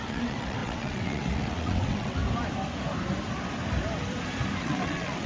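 Water-park poolside ambience: faint distant voices of people chattering and calling over a steady rushing noise, with wind buffeting the microphone.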